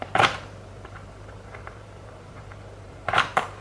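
Scissors snipping into plastic packaging: one short cut shortly after the start, then a quick run of snips and crinkles near the end.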